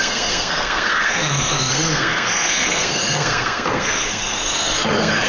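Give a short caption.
Several Schumacher Atom 3 GT12 and similar 1/12-scale electric pan cars racing on carpet. Their motors give a high whine that rises and falls in pitch as they accelerate and brake, overlapping, with a few sharp knocks along the way.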